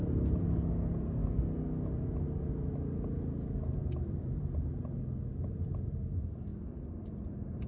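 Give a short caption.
Ford Mustang GT's 5.0-litre V8 exhaust, heard close up at the tailpipe while driving, its revs rising and falling repeatedly as it accelerates and eases off.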